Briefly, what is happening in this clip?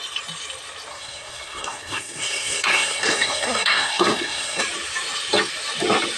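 Ground mint, coriander and onion masala paste sizzling in hot oil in a pressure cooker.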